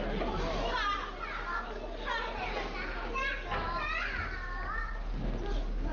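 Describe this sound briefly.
Children in a pantomime audience shouting and calling out, many high voices overlapping with sharp rises and falls in pitch.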